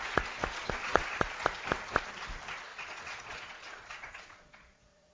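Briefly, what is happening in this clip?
Audience applause, with one person clapping close to the microphone.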